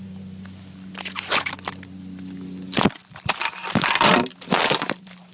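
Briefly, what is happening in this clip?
A faint steady hum.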